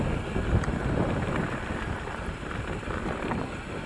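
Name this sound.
mountain bike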